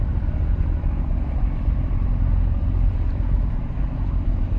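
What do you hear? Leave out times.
Steady low rumble of ship engines as a large container ship and its pilot boat pass close by, mixed with wind buffeting the microphone.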